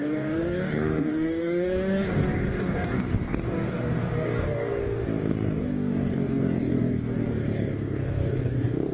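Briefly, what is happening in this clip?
Yamaha YZ85's two-stroke single-cylinder engine under way. Its revs climb in pitch and drop back several times as the bike is ridden along.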